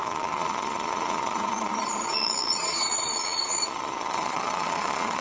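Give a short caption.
The Detroit Diesel Series 50 inline four-cylinder diesel of a 1996 Nova RTS city bus, heard from inside the bus as it drives.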